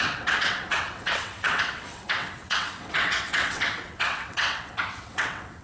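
Chalk writing on a blackboard: a quick, uneven run of short scratchy taps and strokes, about three a second, as each symbol is put down.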